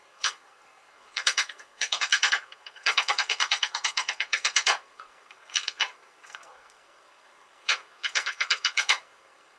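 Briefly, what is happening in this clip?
Skeleton marionette tapping and clattering on a hard stage floor as it dances: two single knocks.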